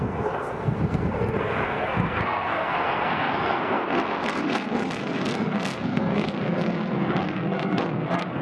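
Eurofighter Typhoon's twin EJ200 turbofan jet engines at high power with afterburner lit, a loud continuous rush of jet noise as it climbs overhead. Sharp crackles run through it from about three and a half seconds in.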